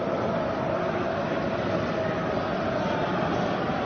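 Steady stadium crowd noise at a football match: an even, unbroken murmur with no single event standing out.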